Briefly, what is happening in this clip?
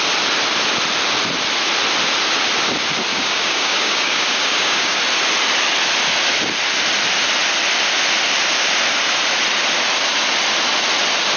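Water pouring over the spillway crest of a concrete gravity dam during a release and falling into the pool below: a loud, steady rush.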